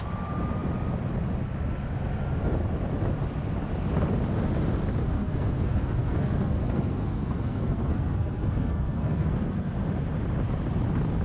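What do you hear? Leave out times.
A vehicle driving along a dirt road, heard mostly as steady low wind rumble on the microphone, with the road and engine noise underneath.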